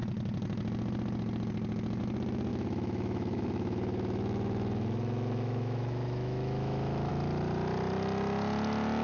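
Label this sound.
motorcycle exhaust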